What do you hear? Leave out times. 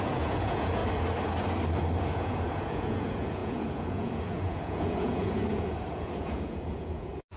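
Bombardier Toronto Rocket subway train pulling out of an underground station.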